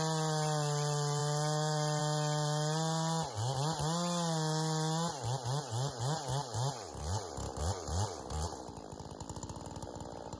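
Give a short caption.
Two-stroke gas chainsaw cutting through a log, held at full throttle with its pitch dipping several times as the chain bites into the wood.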